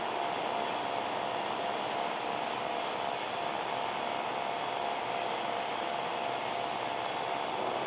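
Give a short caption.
A steady, unbroken hum and hiss.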